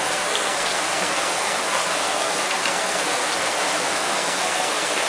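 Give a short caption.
Steady rushing noise of running water, unchanging throughout.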